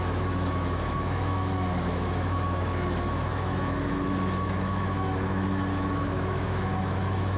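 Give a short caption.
Lawn mower engine running steadily at working speed with a high steady whine over it.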